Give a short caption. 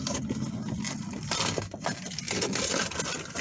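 Foil blind-bag wrapper of a Minecraft mini-figure being torn open and crinkled by hand.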